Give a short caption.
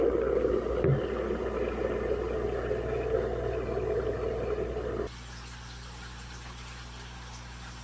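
Aquarium water running and bubbling in a steady watery rush.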